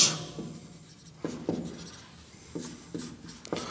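Handwriting: a run of short, separate writing strokes on a surface in a small room.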